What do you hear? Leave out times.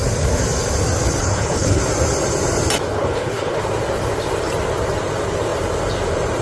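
Gas canister camp stove being lit: a hiss of gas, a couple of igniter clicks.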